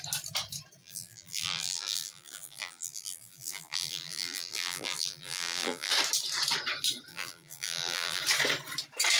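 Irregular scraping and crumbling of broken plaster and brick as a hand pulls rubble out of a hole in a wall, in short uneven bursts with a louder knock near the end.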